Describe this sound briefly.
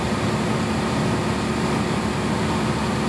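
Cessna single-engine plane's piston engine and propeller droning steadily in level cruise flight, an unchanging hum with no change in power.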